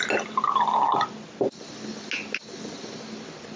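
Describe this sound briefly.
Water poured from a plastic bottle into glass jam jars, trickling and dripping, with a few light knocks as the glass jars and small plastic pots are handled.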